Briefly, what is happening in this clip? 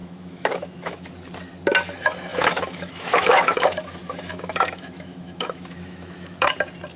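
Scrap board offcuts being handled and knocked together: irregular sharp wooden knocks and clatters, some with a short ringing note.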